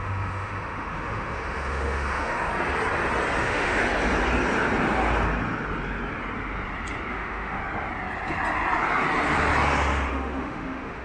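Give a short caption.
Road traffic: several cars passing one after another, the tyre and engine noise swelling and fading each time over a deep rumble.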